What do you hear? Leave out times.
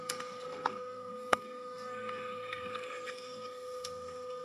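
HP LaserJet M1005 MFP laser printer running through a copy job.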